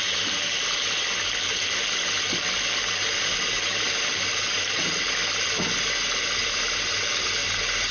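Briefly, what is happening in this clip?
Bathroom tap running into a sink that is filling with water: a steady hiss of pouring water.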